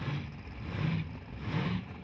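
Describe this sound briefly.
Two drag cars launching and accelerating hard down the strip, engine pitch climbing and dropping back at each gear change.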